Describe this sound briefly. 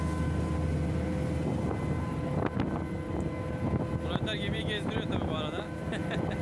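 Steady drone of a small Ro-Ro vessel's twin 540 hp Yuchai diesel engines running under way, with water rushing along the hull and wind on the microphone.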